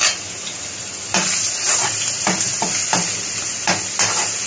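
Minced garlic frying in hot cooking oil in a wok: the sizzle starts suddenly about a second in and then holds steady. A metal spatula knocks and scrapes against the pan again and again as the garlic is stirred.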